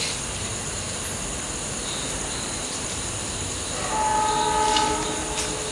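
A train horn sounds one steady blast of about a second and a half, about three and a half seconds in.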